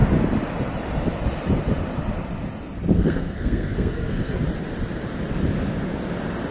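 Surf breaking and washing up a sand beach, with wind rumbling on the microphone. The wash swells and eases, dipping briefly about halfway through before rising again.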